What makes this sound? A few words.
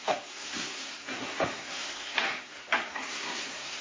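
packing paper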